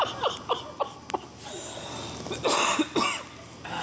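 Quick laughter, four or five short falling 'ha' sounds, then a man coughing twice about half a second apart after gulping ketchup through a straw.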